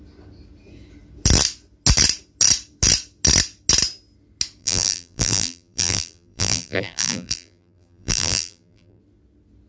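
Double-ended 22/24 mm ratchet ring wrench with a tapered rat-tail handle, its ratchet clicking as the head is turned back and forth by hand. About fourteen short bursts of rapid clicks come roughly two a second, starting about one and a half seconds in.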